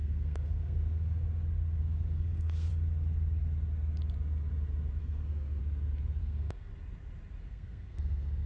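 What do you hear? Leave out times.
Steady low vehicle rumble heard from inside a car's cabin in slow highway traffic.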